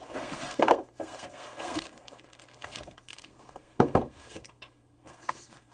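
Cardboard shipping box being handled and opened: cardboard scraping and rustling, with louder knocks about half a second in and again past the middle. Plastic wrapping crinkles as the laptop in its bag is pulled out and set down.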